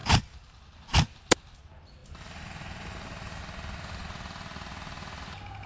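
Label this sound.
airsoft rifle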